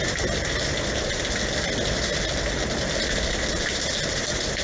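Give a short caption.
Steady hiss with scattered light ticks of water drops falling in the wake of a hailstorm.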